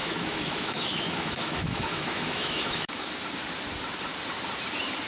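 A metal spoon clicks twice against a ceramic bowl, about half a second apart, followed by a low thump, over a faint steady outdoor background.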